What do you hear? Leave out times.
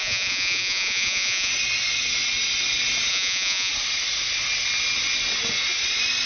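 Blade MCX micro RC helicopter flying.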